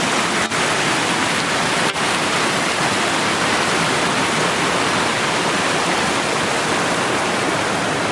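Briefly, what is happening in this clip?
Small mountain stream rushing and splashing over rocks in little cascades, a loud, steady rush of water.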